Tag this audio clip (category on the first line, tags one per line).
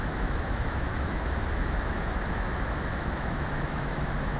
Soundscapes > Nature
soundscape
artistic-intervention
nature
phenological-recording
raspberry-pi
sound-installation
natural-soundscape
field-recording
weather-data
alice-holt-forest
modified-soundscape
data-to-sound
Dendrophone